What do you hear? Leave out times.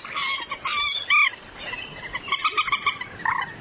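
Common moorhens calling.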